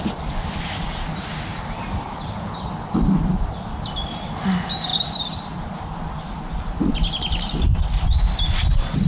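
Small birds chirping and trilling in short phrases over steady outdoor background noise, with a few low thumps near the end.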